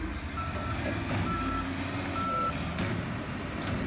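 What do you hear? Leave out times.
Diesel engine of heavy construction equipment running and working under changing load.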